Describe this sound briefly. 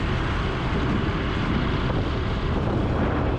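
Honda Super Cub C125's air-cooled single-cylinder 125 cc engine and exhaust running steadily on the move, its note shifting a few times with the throttle.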